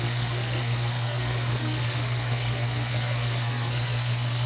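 Diced chicken frying in a hot wok, sizzling with a steady even hiss, over a steady low hum.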